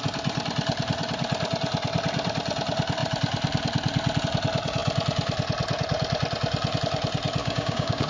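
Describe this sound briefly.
Small engine running steadily at a constant speed.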